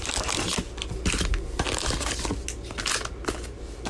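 Foil trading-card packs crinkling as they are handled and set down, with irregular sharp crackles of the wrappers.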